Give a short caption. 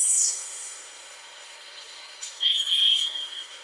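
Birds chirping in a few separate short, high calls.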